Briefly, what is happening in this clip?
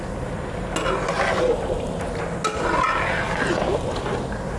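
A long metal ladle stirring chicken pieces through thick masala gravy in a large metal pot, with a few sharp clinks of the ladle against the pot.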